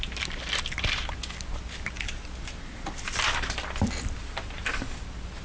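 A person taking a quiet sip of water: faint mouth clicks and small handling noises, with a short breathy sip about three and a half seconds in followed by a soft thump.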